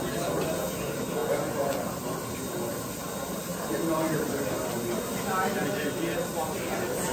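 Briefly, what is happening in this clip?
Steady, indistinct chatter of many people talking at once in a large, busy room.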